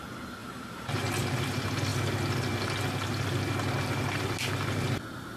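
Oven roasting chickens under its glowing element: a steady low hum with a sizzling hiss over it. It starts about half a second in and cuts off abruptly about four and a half seconds in, with one sharp click or pop just before it stops.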